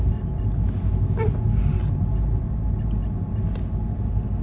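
A steady low starship-interior hum, with a few light clinks of a fork on a plate near the start and a short hummed 'mm' of a woman tasting food about one and a half seconds in.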